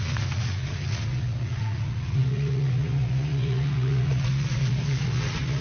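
An engine running with a steady low hum, its pitch stepping up slightly about two and a half seconds in.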